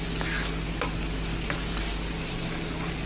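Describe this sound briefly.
Chicken pieces frying in a nonstick wok as they are stirred with a plastic spatula: a few sharp taps of the spatula against the pan.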